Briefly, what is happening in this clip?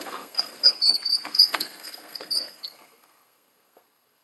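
Plastic toys being handled.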